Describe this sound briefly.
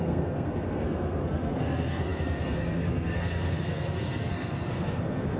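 Freight train's covered hopper cars rolling past over a steady rumble, with the wheels squealing in several high, held tones that come and go.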